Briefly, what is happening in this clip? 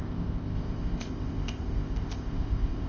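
Scattered, irregular clicks from a computer mouse being used to navigate a 3D model on screen, about ten in all, over a faint low hum.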